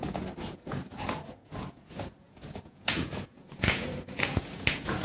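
Packaging being handled and opened by hand, with a small cardboard box among it: irregular rustling, scraping and short tearing noises. A few sharper clicks and scrapes come about two and a half and three and a half seconds in.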